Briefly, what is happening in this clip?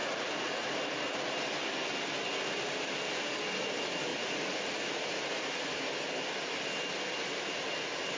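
Bottle washing and filling line machinery running.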